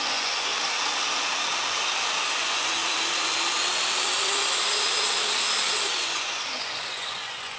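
Electric handheld marble cutter running free with no load, its motor whine slowly rising in pitch as the speed regulator is turned up. After about six seconds it falls in pitch and fades as the motor slows down.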